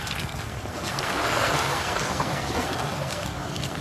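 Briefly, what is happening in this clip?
Small Gulf of Mexico waves washing gently on the beach.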